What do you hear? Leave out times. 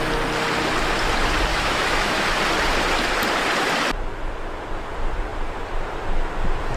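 Mountain creek water rushing over rocks, heard in a few cut-together stretches.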